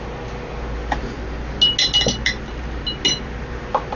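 Light clinks of a paintbrush knocking against a water jar, with a brief ringing tone: a quick flurry of several about two seconds in, then two more a moment later, against near silence.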